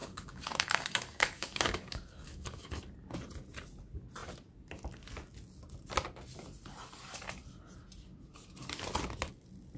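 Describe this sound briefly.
Thin plastic protective film being peeled off a new smartphone and handled, crinkling and crackling irregularly.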